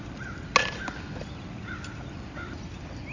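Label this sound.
softball bat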